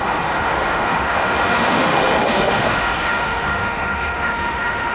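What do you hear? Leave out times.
Freight train of covered hopper cars rolling past, wheels clicking rapidly over rail joints.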